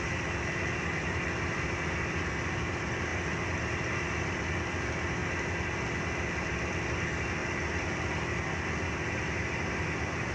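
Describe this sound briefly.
Car ferry under way: its engines give a steady drone, with a rushing hiss of churned water and air over the deck.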